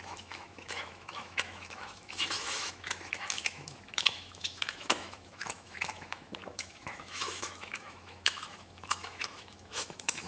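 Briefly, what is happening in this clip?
A man biting into and chewing fried chicken close to the microphone: many short, irregular wet smacking clicks of mouth and teeth.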